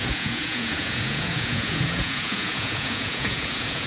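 Meat sizzling steadily on a large open grill, an even hiss, with crowd chatter faintly underneath.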